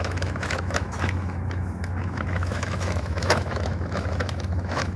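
Footsteps on concrete and rustling of a plastic bag, with scattered small clicks, over a steady low hum.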